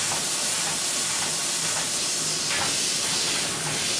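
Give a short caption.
Mazak Optiplex 3015 fiber laser cutting thin stainless steel with high-pressure nitrogen assist gas.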